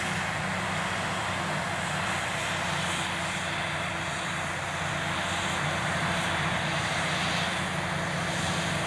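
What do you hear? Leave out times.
Claas Jaguar 980 forage harvester running under load while chopping maize.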